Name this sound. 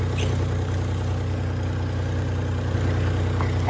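engine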